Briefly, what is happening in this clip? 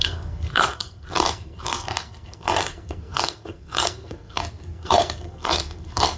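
Close-up biting and crunching of raw papaya stalk eaten as lalapan with sambal.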